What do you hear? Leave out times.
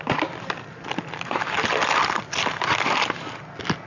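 Foil card-pack wrappers crinkling and rustling as packs are handled and stacked, with scattered light clicks and taps.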